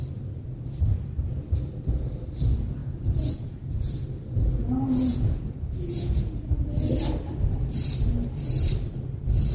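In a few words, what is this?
straight razor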